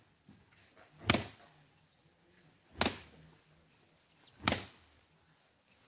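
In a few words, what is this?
stick on sack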